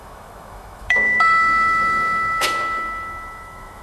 Elevator ding dong
Always open for feedback, always trying to learn.